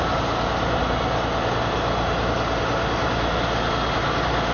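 Heavy recovery tow truck's diesel engine running steadily while its hydraulic boom lifts a large forklift off the ground.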